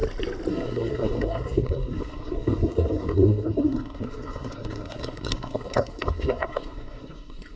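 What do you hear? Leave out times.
Water sloshing and gurgling, heard underwater as a spearfisher swims, with many scattered clicks and knocks over a low rumble.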